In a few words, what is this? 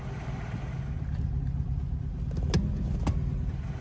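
car engine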